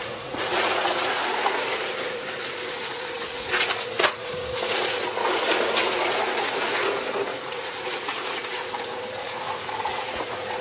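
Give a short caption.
Purple upright bagless vacuum cleaner running with a steady motor whine while sucking up crunchy, hard debris from a shag rug.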